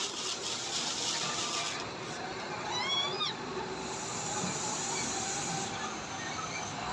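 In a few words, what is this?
plastic bag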